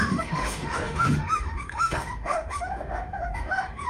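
A litter of young puppies whimpering and squeaking: many short, high-pitched calls overlapping.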